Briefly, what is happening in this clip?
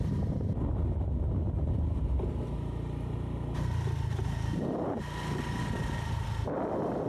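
A motorcycle engine running steadily at low speed, a continuous low hum.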